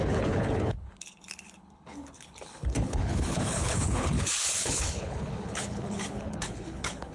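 Metal roll-up storage-unit door rattling as it is pulled down, stopping about a second in. A few seconds later comes a second spell of clattering with sharp clicks.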